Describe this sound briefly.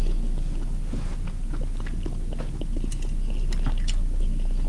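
Close mouth sounds of someone chewing and crunching food (steamed squid and crisp lettuce leaves): many small irregular crunches and wet chewing.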